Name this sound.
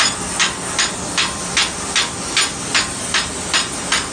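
blacksmith hammer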